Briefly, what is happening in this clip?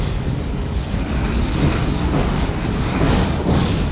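Freight train of open-top gondola wagons rolling past close by: a steady rumble with repeated clatter of the wheels over the rail joints, slowly getting louder.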